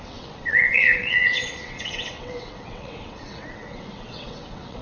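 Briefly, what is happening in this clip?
Birdsong.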